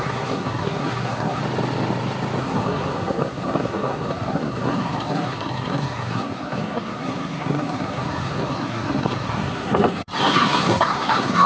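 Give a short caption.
Motorcycle engine running steadily while riding, with wind on the microphone.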